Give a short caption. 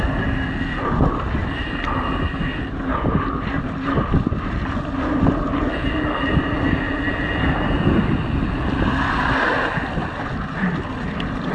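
Mountain bike ridden over a muddy dirt trail, heard from a chest-mounted action camera: wind noise on the microphone and the tyres rolling through mud, with frequent knocks and rattles from the bike over bumps and a steady low hum underneath.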